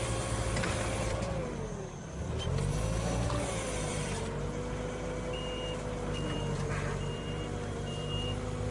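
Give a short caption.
Diesel engine of a Merlo telehandler carrying a Spedo Fruipick olive-tree shaker, running and changing revs as it manoeuvres.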